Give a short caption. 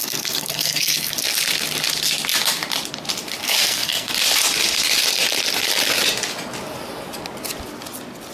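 Foil wrapper of a trading-card pack being torn open and crinkled.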